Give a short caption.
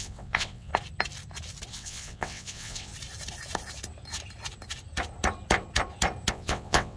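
Stone pestle pounding salt and red chilies in a stone mortar.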